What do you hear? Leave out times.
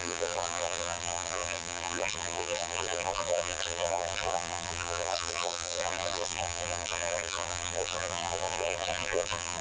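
A stream trickling steadily.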